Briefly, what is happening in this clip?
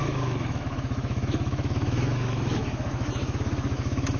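TVS Apache RTR 180's single-cylinder engine running at low speed as the motorcycle rides over a rough dirt track.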